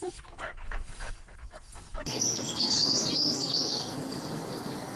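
A Chihuahua panting in quick breaths. About two seconds in, this gives way to birds chirping high over a steady outdoor hiss.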